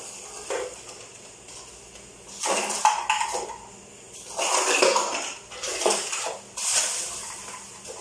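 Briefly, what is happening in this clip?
Irregular swishing strokes of a mop pushed back and forth across a hard floor, in short bursts with brief pauses between them.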